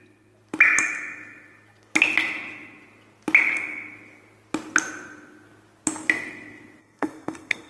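Water drops falling one at a time: a sharp plink about every second and a quarter, each ringing out and echoing briefly as it fades.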